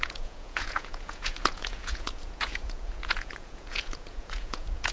quarry, Marušići, Croatia - void voices - stony chambers of exploitation - steps
a walk on stony platform, filled with sharp-edged small stones